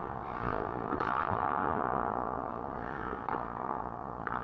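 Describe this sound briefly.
Ice-hockey goalie's pads and skates knocking and scraping on the ice during butterfly and push drills, a few sharp knocks echoing around the rink.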